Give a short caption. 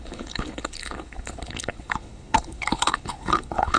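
Biting and chewing an edible spoon.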